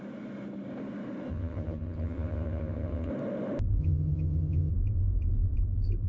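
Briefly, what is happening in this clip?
Car driving, heard from inside: a rushing road noise that fades in.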